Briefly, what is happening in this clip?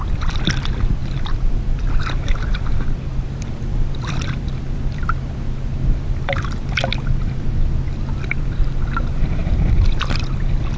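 A floating kneeboard in water with its camera pressed against a wet neoprene vest, giving scattered knocks and rubbing sounds and water sloshing.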